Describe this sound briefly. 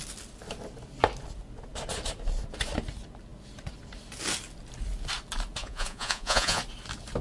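Trading-card pack wrappers being torn open and crinkled: scattered short crackles and ticks.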